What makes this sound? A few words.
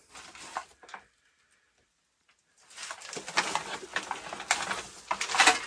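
footsteps on debris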